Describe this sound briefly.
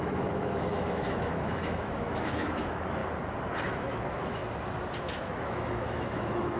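Boeing 767-300ER's twin jet engines at takeoff thrust during the takeoff roll.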